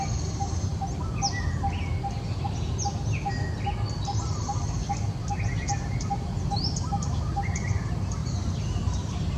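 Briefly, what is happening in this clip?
Small birds chirping now and then, short high calls over a steady low rumble.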